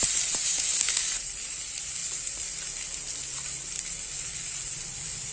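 Chopped vegetables sizzling in hot oil in a frying pan as a wooden spatula stirs them, with a few light knocks of the spatula on the pan. The sizzle drops to a quieter, steady level about a second in.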